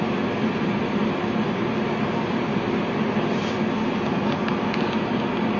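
Steady rumbling background noise with a low hum, holding at an even level with no break.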